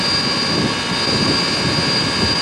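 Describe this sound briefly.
FWWR #2248, a 4-6-0 steam locomotive, standing at rest and giving off a steady hissing drone with a rough low churn underneath and a thin, steady high whine.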